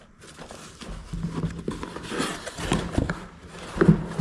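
Cardboard shipping box being handled and opened by hand: the flaps rustle and scrape, with small clicks and two sharp knocks near the end.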